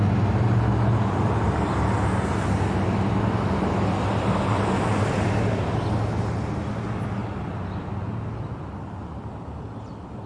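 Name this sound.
vehicle engine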